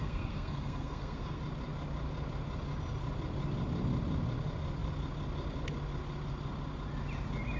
Branik station; announcements, train in & out, atmosphere, Praha-Braník, Praha, Czechia - Branik station; announcements, train in & out, atmosphere
Small station atmopshere. There are 4 trains per hour here. A blackbird sings in the mid distance.